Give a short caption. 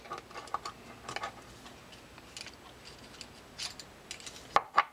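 Small metal clicks and scraping as a pick tool works inside a Shimano Sustain 3000 spinning-reel spool, pushing out the drag stack. Scattered light ticks come first.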